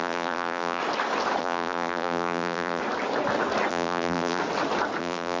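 A group of people applauding: a steady patter of many hand claps that cuts off suddenly right at the end.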